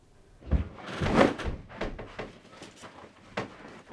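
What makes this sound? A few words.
door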